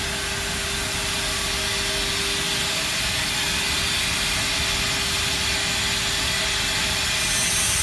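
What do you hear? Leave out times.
Water-tube steam boiler plant running, its burner, fans and steam lines giving a steady roar and hiss with a constant low hum.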